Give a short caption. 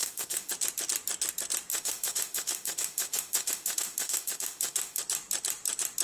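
Hand-squeezed stainless-steel flour sifter being worked over and over to sift flour.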